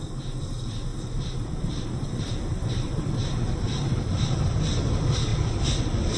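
LMS Royal Scot Class three-cylinder steam locomotive and its train approaching and running through the station, a low rumble growing steadily louder. Over the rumble is a quick, even beat of about three pulses a second that strengthens as it nears.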